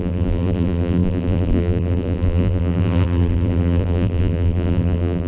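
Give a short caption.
Dirt bike's engine running while riding along a paved road, heard from a camera mounted on the bike.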